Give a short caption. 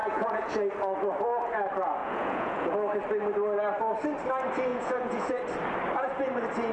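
Indistinct voices with no words made out, over a steady rushing background noise.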